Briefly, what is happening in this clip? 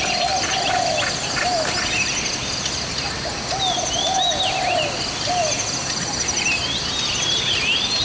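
Early-morning dawn chorus of wild birds.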